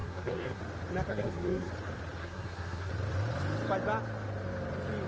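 An SUV engine runs at low speed as the vehicle drives slowly through floodwater on the road. About three seconds in, its note rises and then holds higher. Voices are heard in the background.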